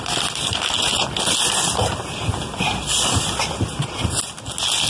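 Glossy paper catalogue pages rustling in a series of short crinkles as they are handled and turned.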